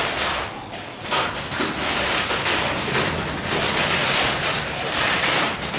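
Clear plastic packaging crinkling and rustling as it is handled and opened close to the microphone, in irregular crackly bursts.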